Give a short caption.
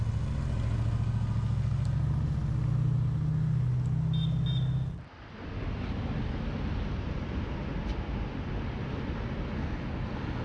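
A car engine running with a steady low drone.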